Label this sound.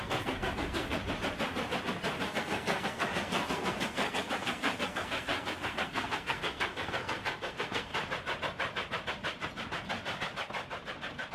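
steam locomotive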